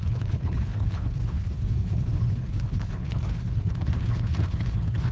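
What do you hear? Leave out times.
Inside the cabin of a Peugeot 408 on the move: a steady low road-and-engine rumble, with the hiss of rain and tyres on the wet road.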